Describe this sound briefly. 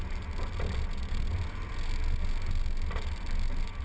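A 2012 Jeep driving on a gravel road, heard from a hood-mounted camera: a steady low wind rumble on the microphone over engine and tyre noise.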